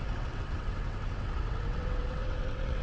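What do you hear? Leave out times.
BMW S1000RR's inline-four engine running at low speed and settling into a steady idle.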